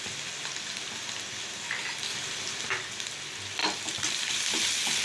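Sliced onions with chilli powder and turmeric sizzling in hot oil in a frying pan, a steady hiss with a few sharp pops and clicks. Near the end a spoon starts stirring them in the pan.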